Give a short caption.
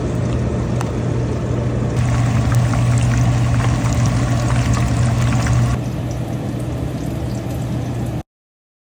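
Tempura being prepared: a fork stirring batter in a bowl and light clinks of utensils, over a steady low hum.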